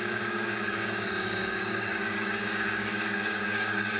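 Quadcopter's electric motors and propellers buzzing steadily in flight, heard from the onboard camera, with a slow wavering beat as the motors run at slightly different speeds.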